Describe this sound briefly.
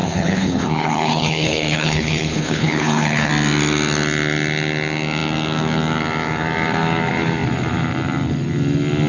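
Small supermotard motorcycles lapping a track, several engines at once, revving up and down through the corners and gear changes as they pass.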